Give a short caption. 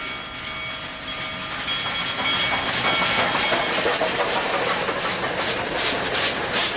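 Union Pacific Big Boy 4014 steam locomotive's whistle blowing a long chord.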